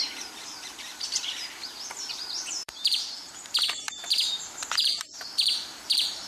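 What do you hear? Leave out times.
Several songbirds calling at once: a busy run of high chirps, trills and short whistles.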